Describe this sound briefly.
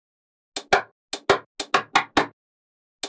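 Small magnetic balls snapping onto one another.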